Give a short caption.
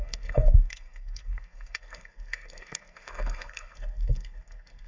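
Muffled water sounds picked up underwater in a shallow river: irregular sloshing swishes as a hand net is swept along the sandy bottom, with scattered sharp knocks and clicks.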